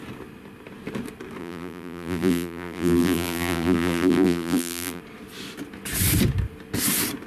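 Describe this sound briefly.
Cardboard and plastic packaging handling: a boxed toy rubbing and scraping against the sides of a cardboard shipping carton. The scraping comes in irregular bouts.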